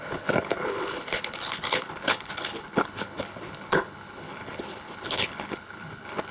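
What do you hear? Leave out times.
Thin paper facing being peeled and torn off corrugated cardboard in short, irregular rips, laying bare the ribs beneath.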